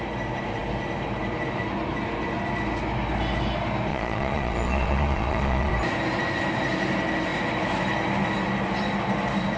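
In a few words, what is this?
traffic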